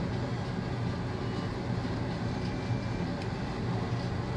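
Steady low machine hum with an even rushing noise, unchanging throughout, and one faint click about three and a half seconds in.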